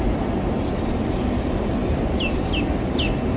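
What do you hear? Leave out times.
A small bird calling.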